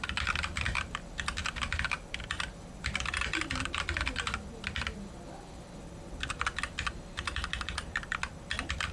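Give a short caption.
Typing on a computer keyboard.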